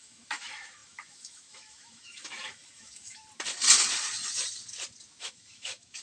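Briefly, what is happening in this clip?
Dry macaroni deep-frying in hot oil in a wok, sizzling with several sudden loud surges and many short crackling pops.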